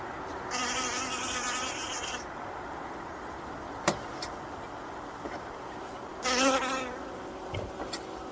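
Honeybees buzzing close past at the hive entrance: one buzz about half a second in, and a shorter, louder one past the middle. A sharp click comes in between.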